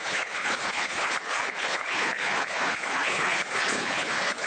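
Audience applauding: dense, steady clapping from many people in a hall.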